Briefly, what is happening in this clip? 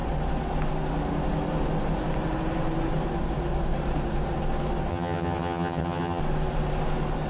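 Interior of an old, heavily worn Scania CL94UB city bus on the move.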